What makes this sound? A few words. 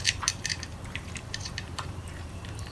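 cat eating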